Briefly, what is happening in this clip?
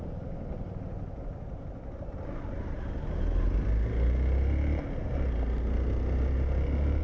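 Hero Xpulse 200 motorcycle's single-cylinder engine running on the move.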